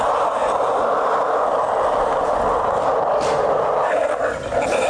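Skateboard riding on bare Hello skate bearings with no wheels, the steel bearings rolling straight on concrete with a loud, steady grinding rumble. A sharp click comes about three and a half seconds in, and the rolling fades out near the end.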